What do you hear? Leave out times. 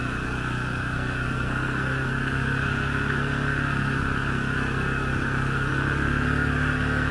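Snowmobile engine running steadily under way.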